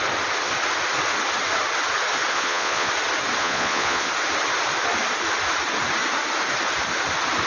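Waterfall pouring over rock: a loud, steady rush of falling water.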